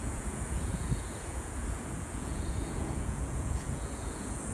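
Insects making a steady high-pitched drone, with a low rumble underneath.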